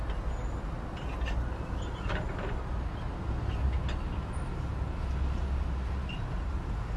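Street traffic ambience: a steady low rumble of passing road vehicles, with a few faint clicks and knocks about one and a half to two and a half seconds in.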